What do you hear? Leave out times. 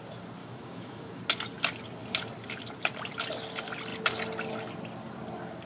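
Small splashes and drips of water in a shallow inflatable kiddie pool as a baby slaps the water.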